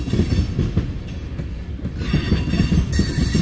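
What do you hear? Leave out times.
Freight train tank cars rolling past, steel wheels rumbling and clacking on the rails with high, thin wheel squeal.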